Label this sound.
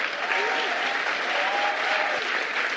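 audience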